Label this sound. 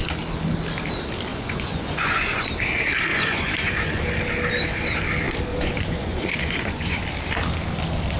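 bicycle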